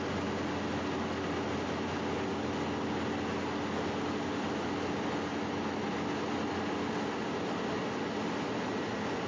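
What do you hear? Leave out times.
Vintage combine harvester working a wheat field, its engine and threshing machinery running steadily.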